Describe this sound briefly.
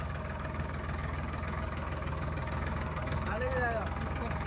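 Tractor engine running steadily as the tractor is driven, an even low drone at constant level.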